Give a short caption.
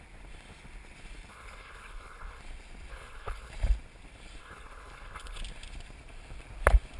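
Mountain bike ridden over a leaf-covered dirt trail: a steady low rumble of the ride with scattered knocks and rattles from the bike over bumps.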